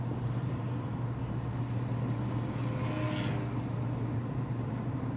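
Car driving along a road: a steady low drone of engine and tyre noise, with a brief rushing swell about three seconds in.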